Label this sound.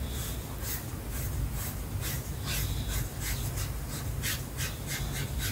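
paintbrush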